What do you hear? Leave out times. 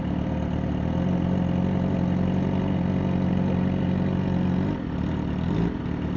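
Motorcycle engines idling at a standstill.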